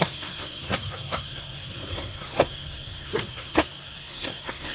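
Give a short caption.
Shovel digging into loose soil and tipping it into a metal wheelbarrow.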